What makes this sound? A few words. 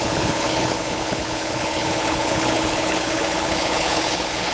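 air compressor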